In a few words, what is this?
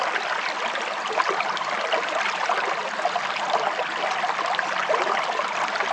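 stream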